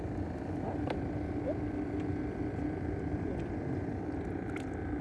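Boat engine running at a steady hum, with wind and water noise and a couple of faint clicks.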